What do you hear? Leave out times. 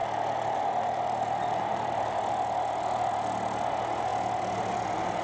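Radio-controlled model Hamm H 20i road rollers running, a steady idling-engine sound with a constant pitched hum.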